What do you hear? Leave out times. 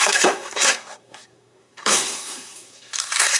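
Plastic wrap and foil trading-card packs crinkling and crumpling in the hands as a card tin is unwrapped and opened, in irregular bursts with short pauses between them.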